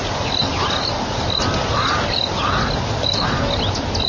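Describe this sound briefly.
Outdoor animal chorus.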